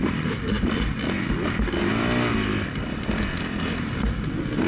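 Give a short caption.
On-board sound of a 2015 Yamaha YZ450F's single-cylinder four-stroke engine, revving up and falling back over and over as the bike is ridden slowly along a rough wooded trail. Frequent short knocks and clatter run through it.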